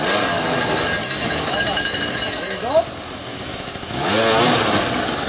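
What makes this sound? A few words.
dirt bike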